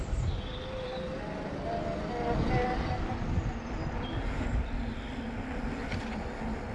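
Wind rumbling on the microphone and tyre noise from a bicycle rolling along a street, with a faint steady hum setting in past the middle.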